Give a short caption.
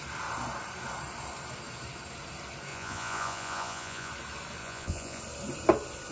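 Water from a kitchen faucet's pull-down sprayer running steadily over a person's hair and into a stainless-steel sink as the hair is rinsed.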